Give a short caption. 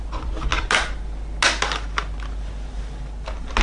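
Plastic CD jewel cases being picked up, stacked and slid across a wooden tabletop: scattered clicks and clacks with brief sliding scrapes.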